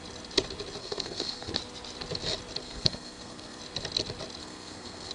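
Computer keyboard keys tapped at an irregular, unhurried pace, sounding as faint separate clicks over a low background hiss.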